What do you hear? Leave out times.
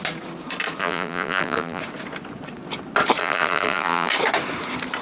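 Irregular metallic clicks and clinks of hand tools and bolts being worked on a motorcycle's chrome saddlebag and backrest mounting hardware.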